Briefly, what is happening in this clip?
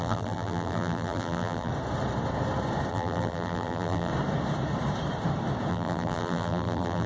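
Volvo B7TL bus's 7.3-litre diesel engine running steadily.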